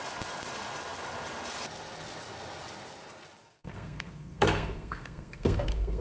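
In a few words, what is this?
welding arc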